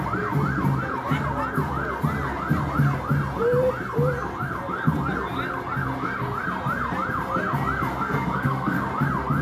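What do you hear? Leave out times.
Vehicle siren sounding a fast up-and-down yelp.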